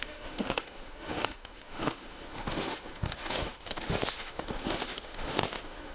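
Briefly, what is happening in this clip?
Shaved ice being bitten and chewed, close to a clip-on microphone: a dense run of sharp, crisp crunches, one after another.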